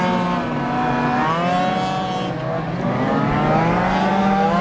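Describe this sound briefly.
Several tuned two-stroke racing scooters running hard around a tight circuit, their engine notes overlapping and rising and falling over and over as they brake for corners and accelerate out.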